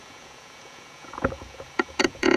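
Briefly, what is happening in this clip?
A scuba diver breathing underwater through a regulator.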